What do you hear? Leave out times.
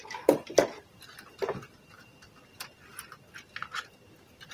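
Handling noise on a workbench: the car stereo's metal chassis and its loose wires being moved and sorted.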